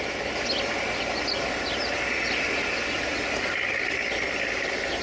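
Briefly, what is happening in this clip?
Diesel engine of a Marub UAM215 track machine running at low speed, a steady hum.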